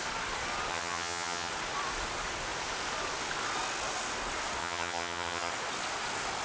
Shimen, New Taipei City - Water flow